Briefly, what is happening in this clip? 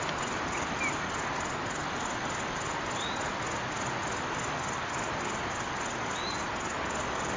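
Outdoor ambience of an insect chirping in quick, even, high-pitched pulses.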